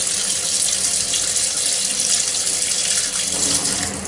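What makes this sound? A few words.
washing machine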